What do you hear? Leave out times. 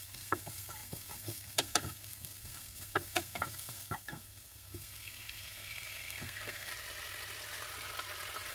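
A kitchen knife chopping bird's-eye chilies on a wooden cutting board, a run of sharp taps.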